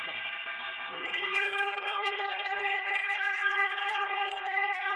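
An air horn starts about a second in and blows one long, steady note, over the noise of a stadium crowd.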